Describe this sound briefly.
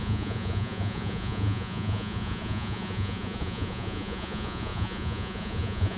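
Small gasoline engine of an Autopia ride car running steadily at cruising speed, a constant low drone heard from the driver's seat.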